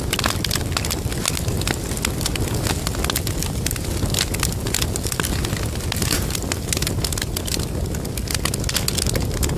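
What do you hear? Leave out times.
Fire burning in a fireplace: a steady low rumble of flames with irregular crackles and a few sharp pops.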